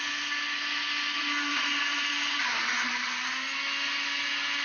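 Countertop blender running, puréeing boiled cauliflower with cream; a steady whirring motor whose pitch drops slightly a little past halfway.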